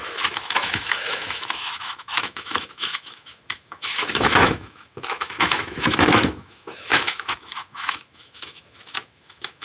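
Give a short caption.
Stiff painted paper sheets being leafed through and handled.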